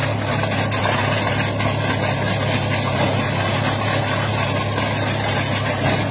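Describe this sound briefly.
Tractor engine and a PTO-driven stone-picking machine running steadily: a continuous mechanical drone, unchanging throughout.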